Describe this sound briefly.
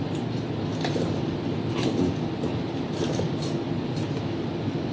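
Blueberries tipped from a plastic clamshell into a blender jar: scattered light clicks and taps of berries and plastic, over a steady low hum.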